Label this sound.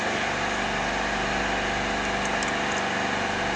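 machine hum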